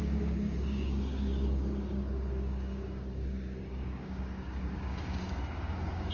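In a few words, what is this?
car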